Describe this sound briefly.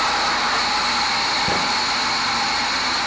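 Log bandsaw running steadily and loudly while sawing small teak logs.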